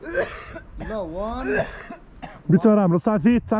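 A person clearing their throat with hoarse, cough-like rasps, with a short voiced sound between them whose pitch dips and rises. Near the end a man says "shut up".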